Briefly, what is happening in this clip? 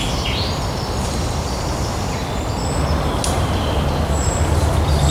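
Woodland birdsong.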